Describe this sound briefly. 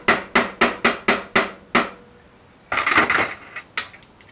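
Metal hammer taps on a selector shaft in a Reliant Robin four-synchro gearbox casing.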